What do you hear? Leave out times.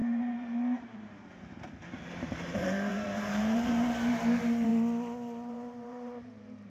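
Rally car from the up-to-1400cc class driven hard on a gravel forest stage, its engine revving up and falling away again and again through gear changes and lifts as it approaches.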